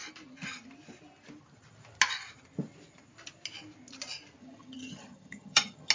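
Spoons and forks clinking and scraping against ceramic and glass bowls while people eat. The clinks come at irregular intervals, with a loud one about two seconds in and a quick cluster near the end.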